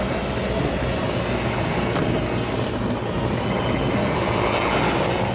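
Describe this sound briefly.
Roomba robot vacuum running with its microphone riding on top: a steady whir of its motor and brushes, broken by a few sharp knocks.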